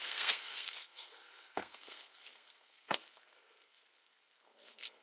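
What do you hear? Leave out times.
A person pushing on foot through dense undergrowth: leaves rustling and dry twigs crackling underfoot.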